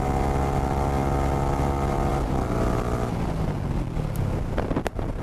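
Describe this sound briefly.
Yamaha R15 single-cylinder engine at high revs under throttle.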